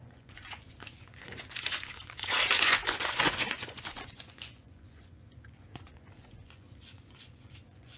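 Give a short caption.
Trading card pack wrappers being torn open and crinkled, with scattered clicks and taps of cards being handled.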